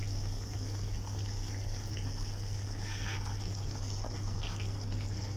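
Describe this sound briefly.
Thick paneer tikka masala gravy bubbling in an open pan, with scattered small pops and the scrape of a spatula stirring through it. A low steady hum runs underneath.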